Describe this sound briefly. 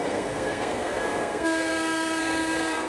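Former Eidan 3000 series electric train running at speed, heard from inside the driver's cab: steady wheel and running noise with a faint hum that comes and goes.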